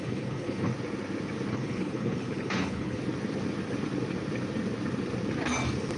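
Steady low rumble, with a sharp knock about two and a half seconds in and a wooden kitchen cupboard door banging shut near the end.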